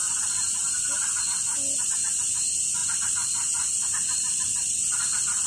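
Night chorus of frogs and insects: a steady high-pitched insect drone under rapid, pulsing frog calls that swell and fade in stretches.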